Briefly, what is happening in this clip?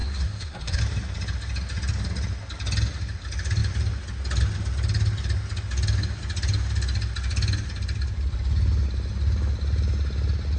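1949 Ford Anglia E494A's side-valve four-cylinder engine idling steadily with a low drone.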